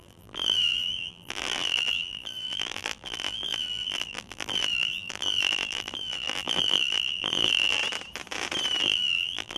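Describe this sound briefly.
Consumer fireworks from a cake-and-rocket crate.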